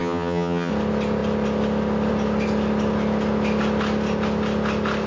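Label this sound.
crane engine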